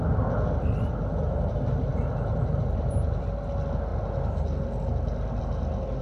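Steady outdoor background noise, mostly a low rumble of distant road traffic, with a few faint short chirps about one and two seconds in.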